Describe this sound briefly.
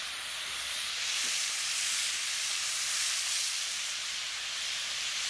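Turkey kielbasa and olive-oil-marinated vegetables sizzling in a 12-inch Lodge cast iron skillet over campfire coals: a steady frying hiss with a few faint pops.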